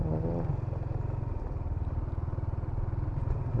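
Yamaha motor scooter engine running steadily at low cruising speed, a constant low hum.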